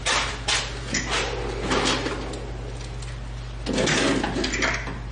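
Sheet-metal stovepipe for an oil boiler's flue being handled and fitted together: a few sharp knocks and clanks, then a longer scraping clatter about four seconds in, over a steady low hum.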